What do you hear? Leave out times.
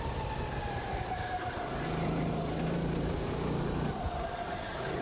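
Sodi RT8 rental kart's engine at racing speed, revving up along each straight and dropping away into each corner, about half a dozen times.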